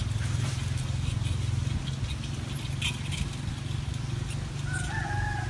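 A steady low hum with faint scattered ticks, and a single drawn-out pitched animal call lasting about a second, about four and a half seconds in.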